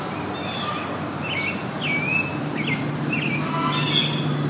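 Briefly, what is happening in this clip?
Early-morning farm ambience: a steady high-pitched insect chorus.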